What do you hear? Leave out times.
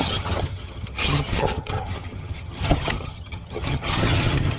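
Cardboard boxes and paper rustling, scraping and knocking as a gloved hand rummages through a dumpster full of cardboard, with many short, irregular knocks.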